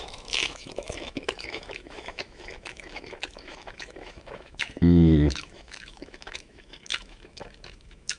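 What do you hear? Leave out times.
Close-up eating sounds of an iceberg-lettuce wrap filled with roast chicken being bitten and chewed: many small crisp crunches and chewing clicks throughout.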